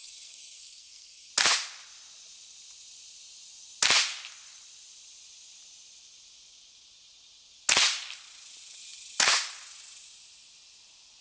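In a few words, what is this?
rifle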